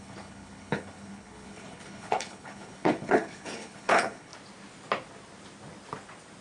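Hand-held hamburger patty press being handled on a wooden table: a series of separate sharp knocks and clatters as its parts are set down and pushed together, the loudest a little after the middle.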